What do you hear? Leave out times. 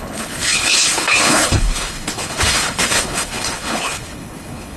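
Sheet-steel stove pipe sections and stove parts clanking and knocking as they are pulled out of a wood stove's firebox and set down on a plywood floor, with rustling of the parts' wrapping.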